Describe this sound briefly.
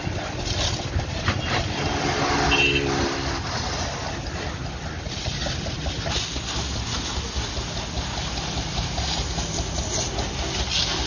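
A high-pressure water jet spraying against a truck's wheels and chassis, hissing over a steady low motor drone.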